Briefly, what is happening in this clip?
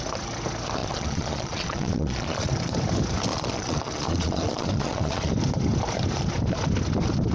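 A car driving over a loose, rocky gravel track: its engine running low beneath the crunch of tyres on stones, with many small stones clicking and rattling under the wheels.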